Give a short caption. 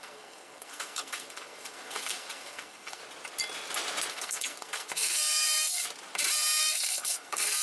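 Cordless drill boring into a concrete-block wall.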